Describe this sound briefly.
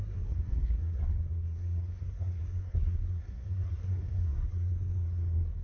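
Steady low rumble of a four-wheel-drive vehicle crawling over a rough, rocky trail, heard from inside the cab.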